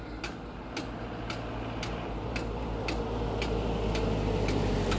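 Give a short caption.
A road vehicle passing close by.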